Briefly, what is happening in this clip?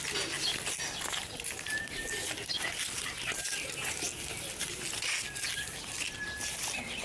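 A husky puppy and a white fluffy dog play-fighting on leashes: scuffling paws on pavement, snuffles and scattered clicks, with a few faint short high chirps.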